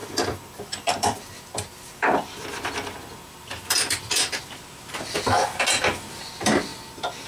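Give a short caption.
Clicks and knocks of a large twist drill being fitted and tightened in a lathe's tailstock drill chuck.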